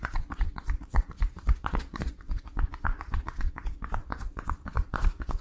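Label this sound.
massage tapping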